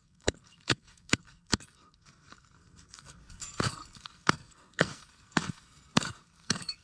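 Pick mattock striking hard, stony ground, about two blows a second. There are five quick strikes, a pause of about two seconds, then a steady run of further strikes.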